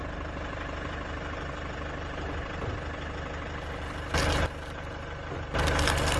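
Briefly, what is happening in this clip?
Car engine idling steadily.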